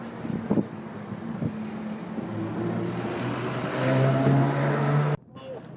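City street traffic with a car engine accelerating close by, its pitch rising as it grows louder over the last few seconds before stopping abruptly. There is a single sharp knock about half a second in.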